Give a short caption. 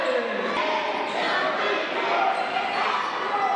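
Basketball being dribbled on a hardwood gym floor during a game, with indistinct voices of players and spectators throughout.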